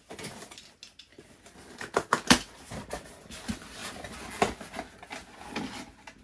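Cardboard delivery box being opened with a box cutter: irregular clicks, scrapes and rustles of the blade, tape and flaps, with the packaging handled as a small boxed toy is lifted out.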